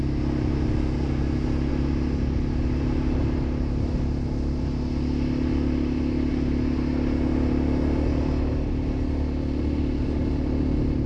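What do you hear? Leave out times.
Quad bike engine running steadily under way.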